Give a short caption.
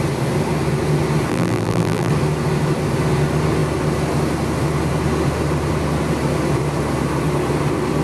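Cessna 172's piston engine and propeller droning steadily in flight, heard inside the cabin.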